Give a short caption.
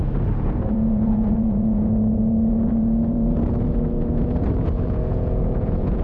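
Vintage sports car's engine running under load at track speed, heard from inside the cabin over steady wind and road noise.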